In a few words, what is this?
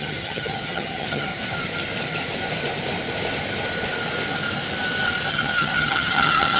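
toy train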